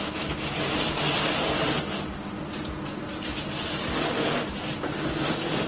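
Sealed plastic packs of meat rustling and bumping as they are handled and stacked into a fridge's freezer compartment, with a steady low hum underneath.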